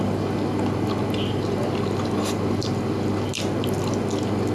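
A person biting and chewing fried chicken, with a few short sharp clicks, the loudest about three and a half seconds in, over a steady low hum.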